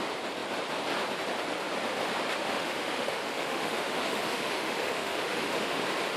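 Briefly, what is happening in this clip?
A river in flood after heavy rain, its swollen, churning whitewater making a loud, steady rush of water.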